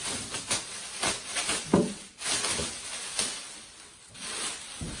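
Clear plastic bag rustling and crinkling as it is pulled off a subwoofer cabinet, with foam packing being handled. A loud thump about two seconds in and a low thud near the end.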